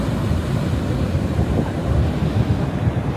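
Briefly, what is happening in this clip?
Steady rush of ocean surf with wind buffeting the microphone, the wind making an uneven low rumble.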